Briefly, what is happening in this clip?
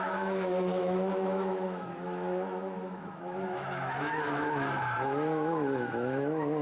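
Citroën Saxo race car's engine at full throttle, revving up in a long rising pull.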